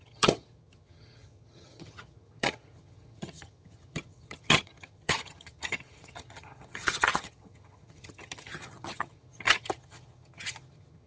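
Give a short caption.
Plastic DVD cases being handled: irregular sharp clicks and snaps as the cases are opened, closed and picked up, mixed with paper inserts rustling. A steady low hum runs underneath.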